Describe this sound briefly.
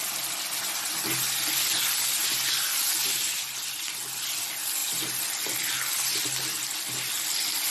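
Pork belly and vegetables sizzling in a hot wok as they are stir-fried with a metal spatula, with a couple of sharp clicks of the spatula against the pan.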